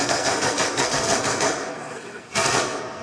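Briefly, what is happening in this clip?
Stun gun crackling in two rapid bursts of sharp electric snaps.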